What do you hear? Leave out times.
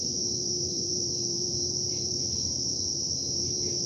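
Insect chorus, a steady high-pitched trill, over a low steady hum that comes and goes, the industrial noise the recording was made to capture. Scattered short chirps join in.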